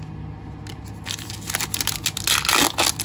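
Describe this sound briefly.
A foil trading-card pack being torn open by hand.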